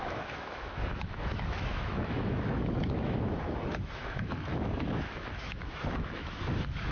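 Wind rushing over a helmet-mounted action camera's microphone as a hockey player skates hard with the puck, the rumble growing heavier about a second in. Skate blades scrape the ice, and a few sharp clicks come from the stick blade on the puck.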